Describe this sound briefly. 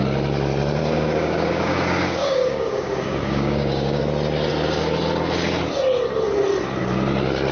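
DAF XF105.410 truck's straight-six diesel with an open, loud exhaust pipe, accelerating away through the gears.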